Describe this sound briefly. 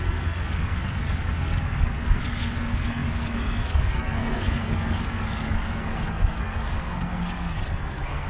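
Insects chirping in a steady, evenly repeating high pulse over quiet rural air.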